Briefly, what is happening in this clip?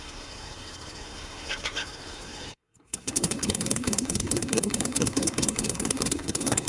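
Engine running sounds, not the toys themselves.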